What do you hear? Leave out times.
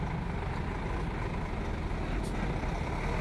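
Diesel truck engines running under load as a concrete mixer truck tows a small truck out of deep mud.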